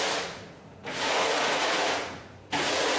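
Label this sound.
broom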